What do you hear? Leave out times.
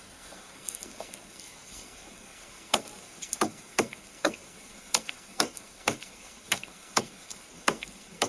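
A knife cutting garlic cloves on a wooden cutting board.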